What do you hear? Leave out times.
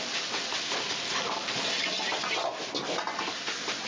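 Food sizzling in a hot wok, with a continuous frying hiss and many quick metallic clicks and scrapes as a ladle stirs and tosses it.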